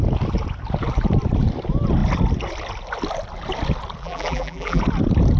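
Wind buffeting the microphone in gusts over shallow seawater, with water sloshing and lapping.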